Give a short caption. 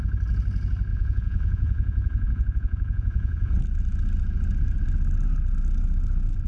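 Quad (ATV) engine running under way on a muddy trail, heard close up from a camera on its front rack.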